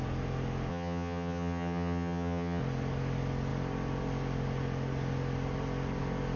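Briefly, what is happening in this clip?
Small motorboat's engine running steadily at low cruising speed, a constant low hum.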